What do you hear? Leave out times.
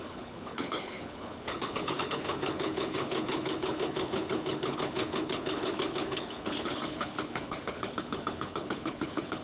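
Large hydraulic excavator working in hard rock: its diesel engine running under load.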